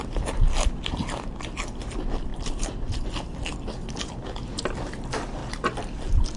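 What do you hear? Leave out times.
Close-up crunching and chewing of papdi chaat, crisp fried wafers with toppings, eaten by several people at once as a steady run of irregular crisp crunches.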